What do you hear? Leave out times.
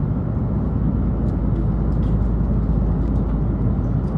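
Steady low hum inside a Hokuriku Shinkansen carriage standing at the platform, with a few faint clicks.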